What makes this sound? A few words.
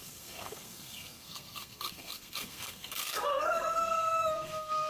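rooster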